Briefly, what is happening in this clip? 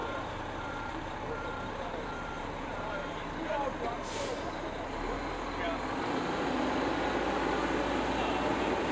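Aerial ladder fire truck's diesel engine running as it manoeuvres.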